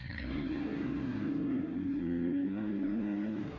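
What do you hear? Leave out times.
Motocross bike engine heard from onboard the bike, revving hard and backing off over and over as the rider accelerates out of turns and rolls off the throttle. Pitch climbs in repeated surges, with a steady rush of wind and engine noise underneath.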